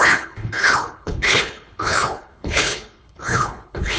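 A man making rhythmic squelching mouth sounds, about six evenly spaced hissy bursts, to mimic feet sucking through sticky, gooey mud as he marches in place.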